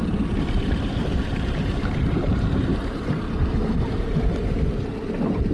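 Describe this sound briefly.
Fishing boat on choppy lake water, with wind buffeting the microphone.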